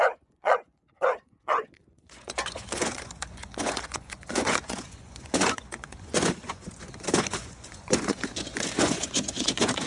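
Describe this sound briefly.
Boots crunching through thin sheet ice over waterlogged grass, the ice cracking and breaking with each step.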